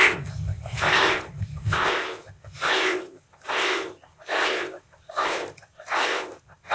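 Milk squirting from a desi cow's teat into a plastic bucket during hand-milking: nine short, evenly spaced squirts, a little more than one a second.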